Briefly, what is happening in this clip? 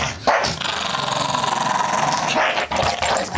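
Two Staffordshire bull terriers growling continuously while they play tug-of-war with a blanket, with a couple of sharp barks. This is play growling, not a real fight.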